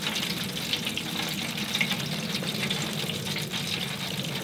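Freshly deep-fried pieces of lake trout and the hot oil in an electric deep fryer sizzling and crackling steadily, with a few small pops.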